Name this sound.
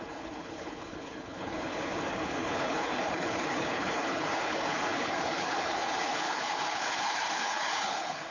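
hair dryer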